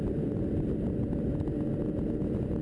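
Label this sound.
motorcycle engine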